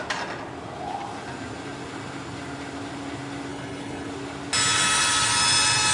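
Bandsaw running with a steady hum. About four and a half seconds in, the blade bites into a wooden board and the cut comes in as a loud, high-pitched whine.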